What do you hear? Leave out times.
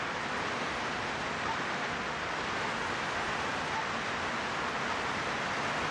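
Steady, even hiss of background noise with no distinct events in it.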